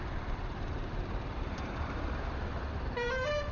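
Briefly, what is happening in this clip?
Steady low rumble of motorcycle engines and road traffic.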